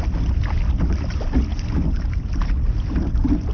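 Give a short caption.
Kayak paddle strokes splashing through choppy sea water.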